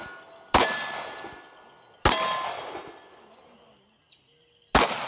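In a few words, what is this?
handgun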